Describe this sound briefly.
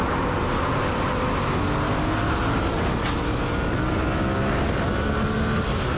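Yamaha MT sport motorcycle's engine running hard at high road speed, with heavy wind rush over the rider's microphone; the engine note climbs several times as it accelerates.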